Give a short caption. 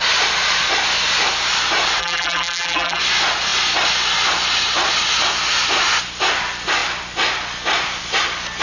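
Steam locomotive No. 614 working.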